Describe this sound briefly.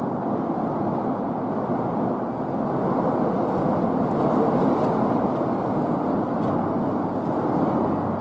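Steady outdoor background rumble with no distinct events, as from distant city traffic.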